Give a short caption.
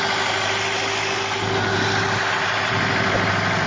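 Mahindra 575 DI tractor's four-cylinder diesel engine running steadily under load, pulling a heavily loaded sugarcane trolley.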